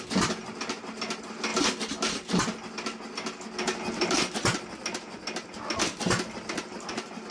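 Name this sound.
stationary engine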